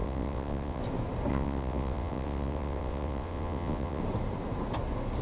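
Steady low rumble inside the cab of a Ford Ranger Raptor rolling slowly down a gravel road: engine and tyres on loose gravel, with a couple of faint light ticks near the end.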